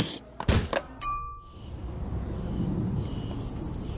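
A few sharp knocks, then a single bright ding that rings out and fades within about half a second. After that, a quiet outdoor background with high chirps like birds.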